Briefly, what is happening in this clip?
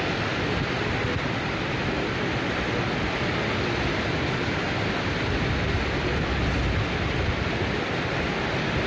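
Floodwater rushing across a street: a steady, even rushing hiss.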